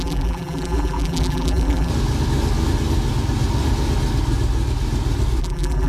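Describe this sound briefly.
Twin-turbo LS V8 idling steadily just after start-up, heard from the driver's seat. It is running well now that a new 2.5-bar MAP sensor reads correctly.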